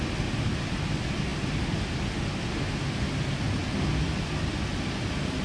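Steady low rumble and rush of a K-set electric passenger train in motion, heard from inside the car: wheels running on the rails.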